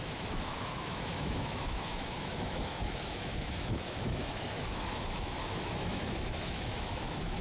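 Typhoon winds blowing with heavy wind-driven rain, a steady rushing noise, with gusts buffeting the microphone in a low rumble.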